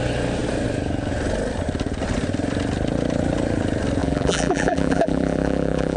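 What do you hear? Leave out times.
Off-road motorcycle engine running at low speed on a dirt trail.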